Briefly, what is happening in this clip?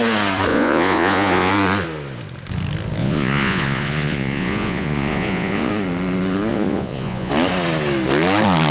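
Motocross bike engines revving hard and dropping off again and again as riders hit jumps and corners. The pitch climbs and falls many times, with short lulls between.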